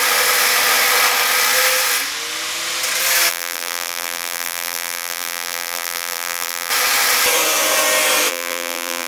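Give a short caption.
Angle grinder cutting through the steel engine mounts of a chassis, its pitch sagging and recovering as it bites.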